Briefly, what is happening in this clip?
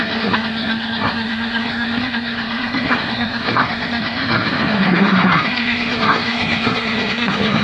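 A steady machine hum holding one pitch throughout.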